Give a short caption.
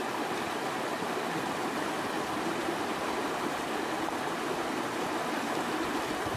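Shallow river water rushing over rocks in a steady, even rush.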